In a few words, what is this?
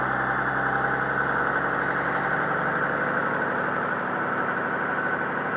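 vehicle engine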